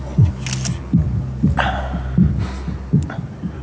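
Suspense score for a TV drama: a low sustained drone under soft, heartbeat-like thuds, a little over one a second, with a few faint rustles between them.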